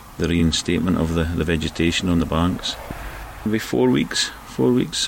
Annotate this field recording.
Field interview with Scott McColm, digger driver, who is reameandering a section of the Eddleston Water in the River Tweed catchment in the Scottish Borders. Scott talks about different types of land drainage and the qualities of silt, clay and gravel in the flood plain.